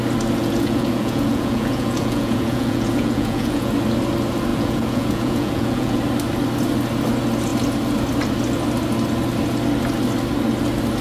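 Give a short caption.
Spinach-and-onion pakora batter deep-frying in hot oil in a frying pan: a steady sizzling and bubbling with fine crackles from a freshly added batch. A steady low hum runs underneath.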